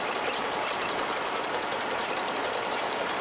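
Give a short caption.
Yanmar crawler tractor's engine running steadily under load while pulling a soil-fumigant injector, with the fast mechanical clatter of the injector's vibrating tines.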